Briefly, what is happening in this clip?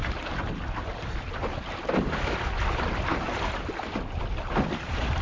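Wind buffeting the microphone over water rushing and slapping against the aluminum hull of a Grumman 17 canoe under sail, with frequent short splashes as it cuts through choppy waves.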